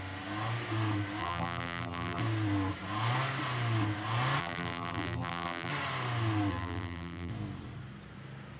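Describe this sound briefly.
Toyota Innova engine running steadily.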